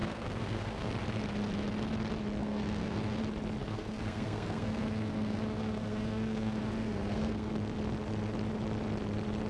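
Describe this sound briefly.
Xiro Xplorer G quadcopter's electric motors and propellers running in flight, heard close up from the camera it carries: a steady buzzing hum over rushing prop wash, its pitch dipping and wavering slightly a few times as the drone manoeuvres.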